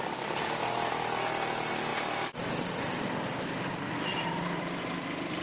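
Busy street traffic: engines of cars and motorcycles running in a steady mixed din, with a brief break about two seconds in.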